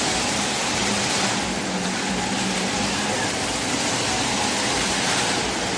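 Steady wash of shopping-mall ambience: an even background rush with a faint low hum and no distinct events.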